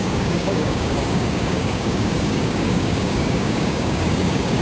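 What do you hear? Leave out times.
Steady rush of a waterfall, an even wash of noise throughout.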